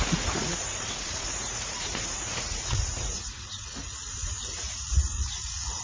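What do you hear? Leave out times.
A steady high hiss with a few faint, short bird calls.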